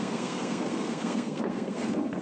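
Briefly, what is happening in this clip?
Strong wind buffeting the microphone over a rough sea, with the rush of breaking waves underneath.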